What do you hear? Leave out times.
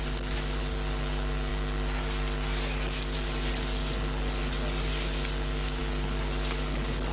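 Steady electrical hum with a set of even tones over a background hiss, unchanging throughout, with a few faint ticks.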